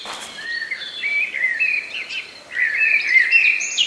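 Small birds singing in quick, chirping phrases, faint, over a low outdoor background hiss.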